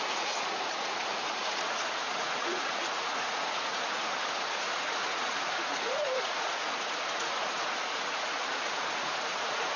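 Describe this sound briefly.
Steady, even rushing noise of falling or running water.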